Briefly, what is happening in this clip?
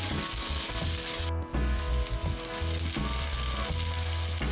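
Ginger, garlic, sliced onions and carrot sticks sizzling in hot oil in a stainless steel kadai, with a spatula stirring and scraping the pan.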